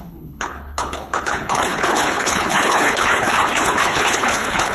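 Audience applauding: a few separate claps about a second in, quickly swelling into full, steady applause.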